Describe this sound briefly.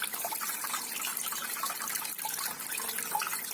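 Water in a small cement tabletop waterfall fountain, pumped by an aquarium pump, splashing and trickling steadily as it pours from the spout into a bowl and spills over into the lower basins.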